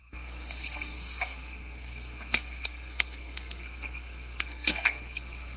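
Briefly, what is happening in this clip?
A steady low electrical hum under a steady high chirring, typical of night insects.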